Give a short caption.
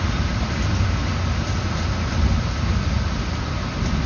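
Inside a city bus on the move: steady engine and road rumble heard from the passenger cabin.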